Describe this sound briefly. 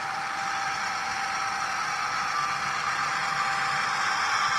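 Model coal train running past on layout track: a steady diesel-engine sound from the sound-equipped model locomotives mixed with the rolling of the loaded hoppers.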